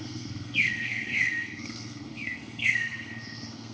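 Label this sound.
bird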